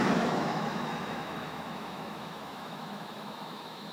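A car passing close by: its noise starts suddenly at full strength and fades steadily as it drives away. A faint, steady high tone runs underneath as the car noise dies down.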